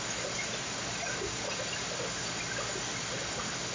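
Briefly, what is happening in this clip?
Steady low hum and hiss of commercial kitchen equipment.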